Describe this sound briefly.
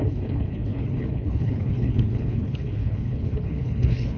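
Electric train running at reduced speed, heard from inside the front cab: a steady low rumble of wheels and running gear.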